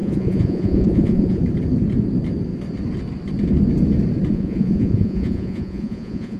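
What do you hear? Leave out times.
Rolling thunder.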